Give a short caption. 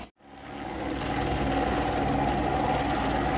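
Helicopter hovering close by, its rotor and turbine running steadily with a fast, even rotor chop.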